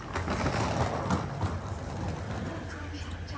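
Indistinct voices over a steady low hum, busier in the first couple of seconds and quieter after.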